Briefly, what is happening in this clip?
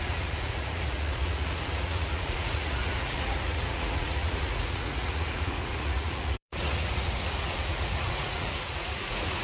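Heavy rain pouring onto wet paved ground: a steady hiss with a deep rumble underneath.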